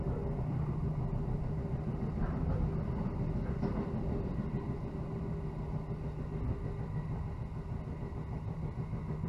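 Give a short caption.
Electric local train running at speed, heard from inside the passenger car: a steady rumble with a low hum, and a few faint clicks along the way.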